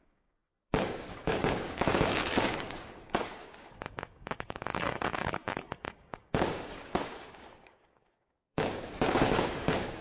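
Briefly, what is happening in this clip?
Fireworks display: long volleys of rapid bangs and crackles from bursting shells, broken off abruptly by short silent gaps several times.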